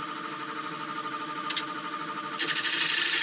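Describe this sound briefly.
A gouge cutting spinning beech on a Nova Saturn wood lathe: a loud hiss of shavings coming off, in three long spells of cutting. In the pauses, the lathe's motor hums steadily.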